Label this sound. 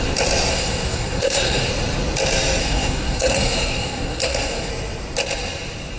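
clock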